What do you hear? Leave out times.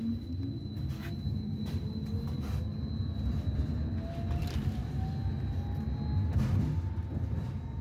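Belkommunmash BKM 802E tram's electric traction drive whining as it pulls away from a stop.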